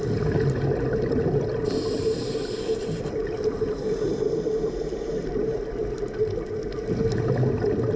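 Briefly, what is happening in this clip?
Underwater sound of a scuba diver breathing through a regulator.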